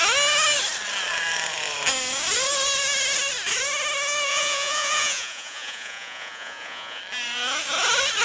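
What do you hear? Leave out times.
Modified O.S. .28 two-stroke nitro engine in a Mugen MBX-5T RC truggy running hard under repeated throttle bursts, its pitch climbing and falling with each burst. Short quieter lulls come between runs.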